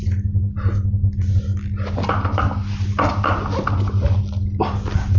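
A 60 kg barbell handled during wrist curls: scattered light knocks and clinks, the sharpest about three and a half seconds in, over a steady low hum.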